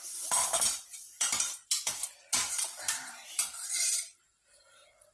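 Metal spoon clinking and scraping inside a metal pot while scooping up béchamel sauce: a quick run of sharp clinks and scrapes that stops a little over three and a half seconds in.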